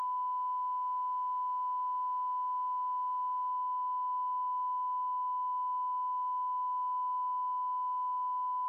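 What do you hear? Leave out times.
Steady 1 kHz line-up tone played with colour bars at the head of a studio videotape, the reference used to set audio levels.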